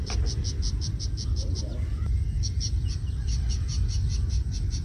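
An insect chirping in a steady, even pulse, about five short high chirps a second, over a low rumble.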